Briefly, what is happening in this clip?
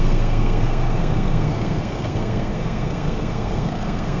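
Steady low rumble of a car driving slowly, road and engine noise heard from inside the cabin.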